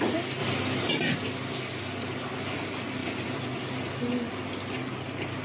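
Steady hiss with a faint low hum under it. A voice trails off at the very start, and a brief sharp sound comes about a second in.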